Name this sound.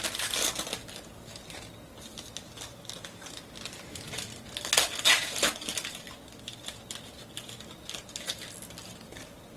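card pack wrapper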